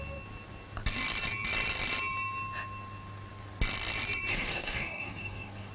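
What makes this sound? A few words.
telephone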